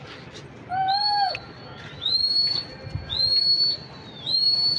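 Sharp, high human whistling, three long notes about a second apart, each sweeping up and then holding, after a shorter, lower hooting call: the kind of whistle pigeon flyers use to drive and steer a flock in the air. A brief low thump comes between the second and third whistles.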